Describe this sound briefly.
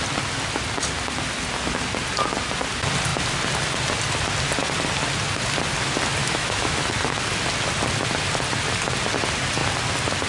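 Heavy rain falling steadily on dense forest foliage, with many sharp taps of single drops landing close by.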